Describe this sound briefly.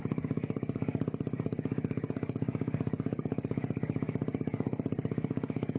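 Motorboat engine running steadily under way, a constant low drone with a fast, even pulse.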